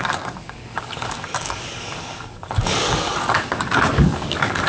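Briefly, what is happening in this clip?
A bunch of keys jangling and clicking against a door lock as a key is fumbled into it and turned: irregular runs of small metal clicks and rattles.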